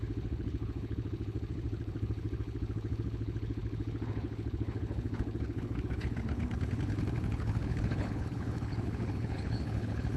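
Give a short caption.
1953 John Deere 40 tractor's two-cylinder engine running steadily under load, driving a bush hog rotary cutter through tall grass.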